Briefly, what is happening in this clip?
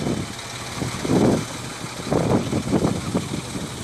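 An engine running.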